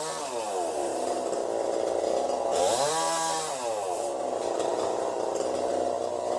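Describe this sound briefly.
Chainsaw engine running and cutting into a tree trunk. It is revved up and back down several times.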